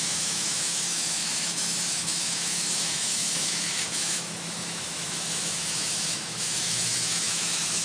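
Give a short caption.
Compressed-air paint spray gun hissing steadily as it lays paint on.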